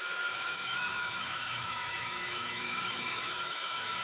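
Protocol Skyline G-Series coaxial RC helicopter's electric motors and twin rotors running with a steady high whine as it comes down to land.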